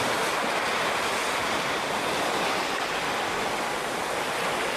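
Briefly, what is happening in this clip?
Ocean surf breaking on a rocky shore.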